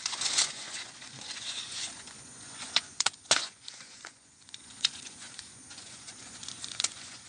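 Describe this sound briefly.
Dry corn leaves and husks rustling and crackling in irregular bursts, the way they do when someone pushes through a standing cornfield.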